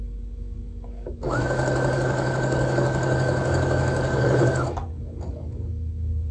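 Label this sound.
sewing machine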